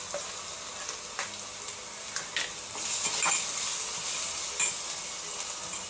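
Green masala paste of chilli, ginger and garlic sizzling in hot oil in a small metal pot as it is sautéed. A spoon scrapes and knocks against the pot while stirring, giving several sharp clinks, the loudest about three seconds in.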